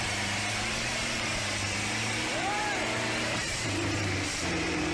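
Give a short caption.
Diesel tractor engines working hard in a tug-of-war between two hitched tractors, the red tractor's rear wheels spinning; the engine note holds steady.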